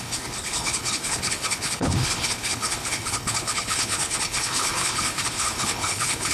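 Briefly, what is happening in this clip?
Handheld spice shaker shaken over a chicken.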